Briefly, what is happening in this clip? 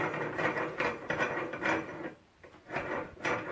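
Steel quick-release vise nut sliding on a zinc-plated threaded rod, metal rubbing over the threads in several strokes.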